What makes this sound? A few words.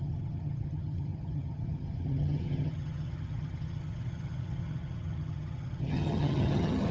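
buggy engine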